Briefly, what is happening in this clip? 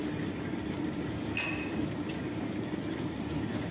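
Metal lathe running as it machines a mild-steel truck rim plate.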